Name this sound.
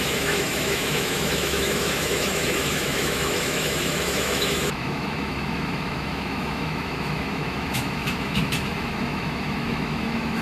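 running water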